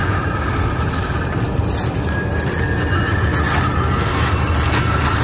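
Steady low background noise with no distinct events.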